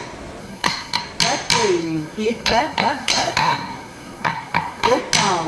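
Bharatanatyam beating stick (tattukazhi) struck on a wooden block (thattu palagai) in a steady rhythm of sharp, briefly ringing strikes, about three a second, keeping time in tishra gati for the dancer's Alarippu. A woman's voice chants rhythm syllables between the strikes.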